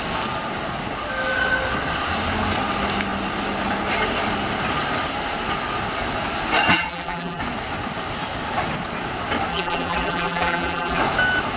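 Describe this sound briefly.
A P&H 2800 electric rope mining shovel working: a continuous heavy mechanical rumble and grinding of steel, with brief high squeals and metal clanks.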